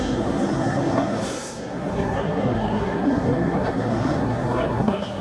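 Freightliner Class 66 diesel locomotive passing, its two-stroke V12 engine running steadily with wheel and rail noise, and a brief hiss about one and a half seconds in.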